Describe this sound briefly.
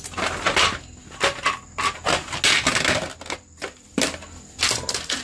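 Irregular clicks, clanks and scraping of a receiver's thin sheet-metal case and its circuit boards being handled by hand, as the cover is lifted off and the boards and wiring are pulled out.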